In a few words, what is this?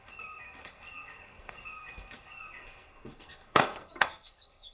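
bird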